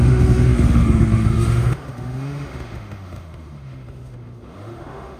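Mountain snowmobile engine running close by, loud and steady. After an abrupt cut it is heard from farther off, revving up and down twice as the sled pulls away through deep powder.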